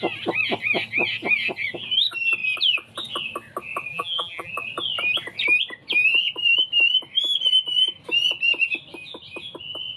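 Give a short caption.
Caged Chinese hwamei (wambi) singing.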